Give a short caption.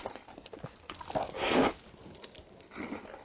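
Close-miked eating sounds.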